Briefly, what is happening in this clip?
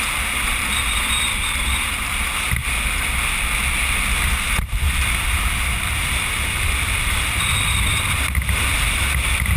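Steady wind rush and low rumble picked up by a camera mounted on a land yacht sailing fast across a dry lakebed, the rumble coming from its wheels rolling over the cracked crust and from the wind buffeting the microphone.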